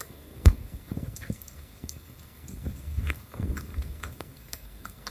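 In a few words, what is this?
hamster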